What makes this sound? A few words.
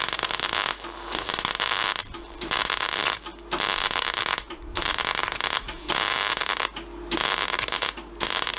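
MIG welder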